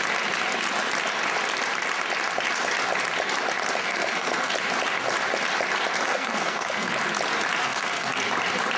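Theatre audience applauding, a steady sustained clapping of many hands in a large hall.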